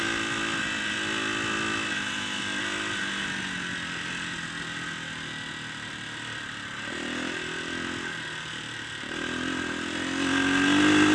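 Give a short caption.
Dirt bike engine running under way, revving up and easing off as the rider rides.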